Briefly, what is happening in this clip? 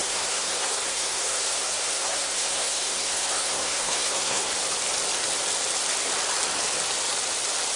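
Thin waterfall falling inside a narrow rock cave and splashing into a pool: a steady hiss of falling and splashing water.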